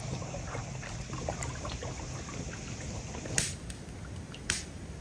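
Small waves lapping and trickling against a rocky lakeshore, over a low steady drone. Sharp clicks come about three and four seconds in.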